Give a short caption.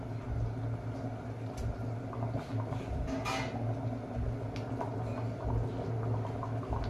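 Rajma curry bubbling at the boil in a steel kadai on a gas burner.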